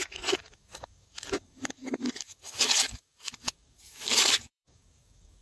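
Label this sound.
plastic container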